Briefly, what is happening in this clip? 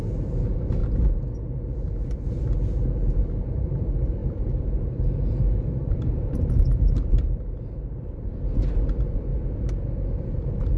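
Low road and engine rumble heard inside a moving car, with a steady hum underneath and a few faint clicks.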